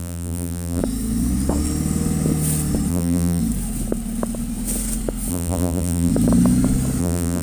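Off-road vehicle's engine running as it wades through a river, revving up and falling back twice, with scattered sharp clicks. The engine is still running and has not stalled in the water.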